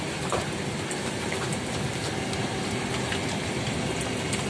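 Heavy rain falling steadily, with scattered sharp drop taps close by.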